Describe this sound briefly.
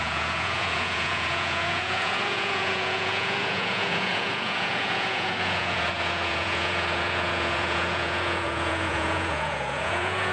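Off-road 4x4's engine held at high revs under heavy throttle as it claws up a soft, sucking mud slope, the wheels spinning and digging in rather than gaining grip.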